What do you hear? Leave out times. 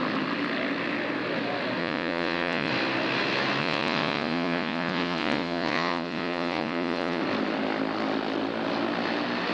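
Several speedway motorcycles' single-cylinder engines racing around the track at full throttle, a dense steady drone.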